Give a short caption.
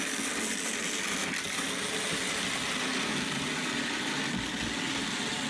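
Märklin model trains running on the layout: a steady hum of the small electric locomotive motors with the hiss of wheels rolling on the rails and occasional clicks over the track.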